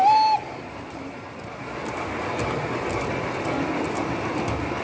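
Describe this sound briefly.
A large-scale model freight train rolling past on its track, the wagons making a steady rolling clatter over the rails.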